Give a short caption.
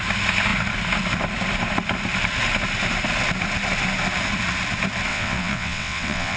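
Twin engines of an Aircam amphibian running steadily at power with a slow regular throb, mixed with wind rush, heard from a camera on the float.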